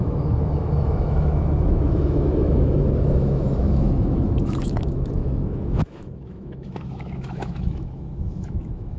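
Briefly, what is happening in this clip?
Steady rushing and gurgling of river water.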